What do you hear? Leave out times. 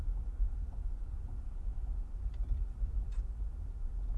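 Low, steady in-cabin rumble of a 2010 Toyota Camry driving slowly on a wet street, heard through the dashcam's microphone, with a few faint ticks now and then.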